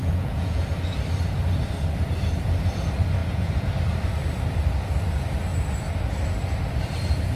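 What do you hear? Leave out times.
Freight cars of a manifest train rolling past, a steady low rumble of steel wheels on the rails.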